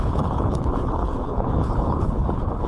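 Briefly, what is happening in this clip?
Onewheel XR being ridden at speed: a dense, steady rumble of its tyre rolling on pavement, with wind on the low-mounted microphone.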